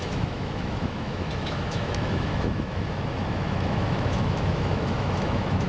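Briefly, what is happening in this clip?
Steady low engine rumble, with a few faint clicks.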